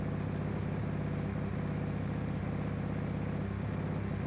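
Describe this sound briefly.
Single-cylinder four-stroke engine of a Honda C70 Cub, bored to 122cc with a racing cam, idling while its carburetor idle screw is turned with a screwdriver.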